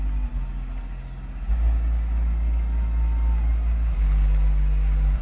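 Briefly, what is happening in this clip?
Car audio subwoofers playing deep, stepping bass notes, heard from outside the car as it rolls slowly closer.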